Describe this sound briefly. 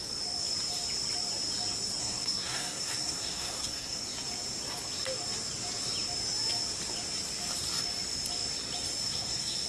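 Outdoor ambience of insects and birds.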